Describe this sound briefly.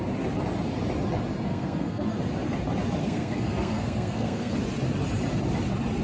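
N700-series Shinkansen train arriving at a station platform, its cars rolling past at low speed.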